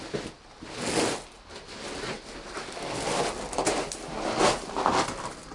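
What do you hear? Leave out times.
Irregular rustling and crunching from a person shifting and moving on a gravel floor.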